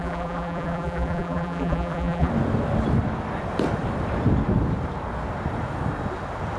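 Steady outdoor rumble of wind on the microphone, with a sharp pop about three and a half seconds in as a pitched baseball hits the catcher's mitt, and a fainter click near the end.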